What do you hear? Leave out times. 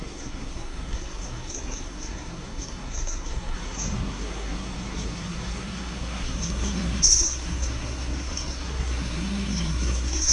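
Cabin noise inside an Optare Solo M950 single-deck bus: steady engine and road rumble.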